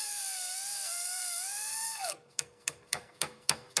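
Right-angle air die grinder with a sanding disc grinding a brass bushing: a whine over hiss that wavers in pitch, then winds down a little over two seconds in. The oversized new pedal-cluster bushing is being trimmed back because it is too tight to fit. A brass hammer then taps the bushing in the vise, about four taps a second.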